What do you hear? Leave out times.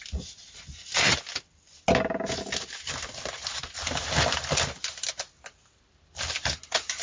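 A white postal mailer being ripped open.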